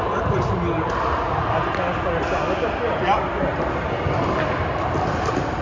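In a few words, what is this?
pickleball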